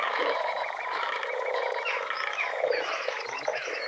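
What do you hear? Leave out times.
A chorus of frogs croaking, many short calls overlapping without pause.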